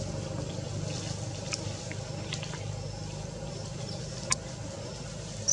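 Steady low background hum with a few sharp clicks scattered through it, and one brief high chirp near the end.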